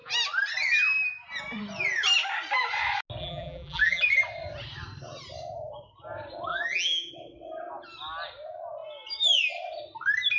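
Animal calls: several high, sharply rising squeals, with a lower call repeated about twice a second from about a third of the way in.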